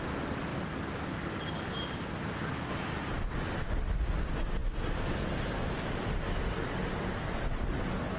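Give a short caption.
Ilyushin Il-76TD's four Soloviev D-30KP turbofans running at taxi power.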